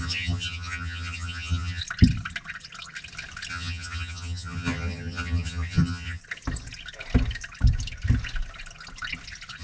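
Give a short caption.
Water running and dripping, a steady hiss, broken by many irregular dull thumps and knocks as drain-cleaning equipment and a pan of sludge are handled at the sink.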